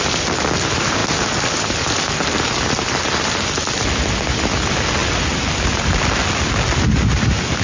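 Heavy typhoon rain pouring steadily on wet streets, with low gusts of wind rumbling on the microphone about six and a half seconds in.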